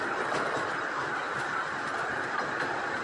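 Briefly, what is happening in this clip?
Carriages of a 15-inch gauge miniature steam railway running along the track: a steady wheel-on-rail rumble with irregular sharp clicks as the wheels pass over rail joints.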